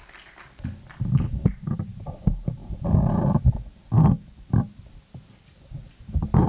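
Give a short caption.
Microphone handling noise: irregular low thumps and rumbles as the podium microphone is gripped and adjusted.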